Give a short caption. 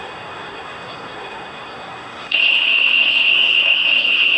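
A cricket trilling.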